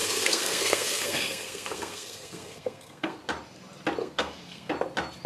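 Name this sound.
sizzling dal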